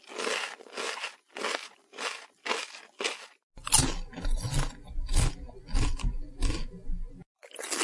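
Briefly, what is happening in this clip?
Syrian hamster nibbling a piece of cake held in its paws.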